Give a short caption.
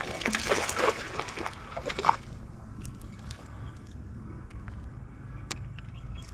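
Water splashing and sloshing at the side of a kayak as a hooked fish is brought in.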